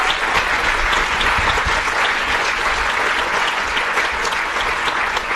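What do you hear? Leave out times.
Audience applauding.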